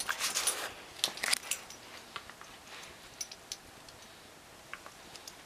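Two small dogs scuffling over a rope toy, their metal collar tags jingling and clinking, busiest in the first second and a half, then scattered light clicks as they tug.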